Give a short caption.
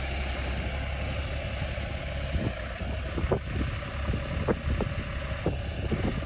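John Deere 1130 tractor's three-cylinder diesel engine running steadily under load as it pulls a mounted plough through the soil.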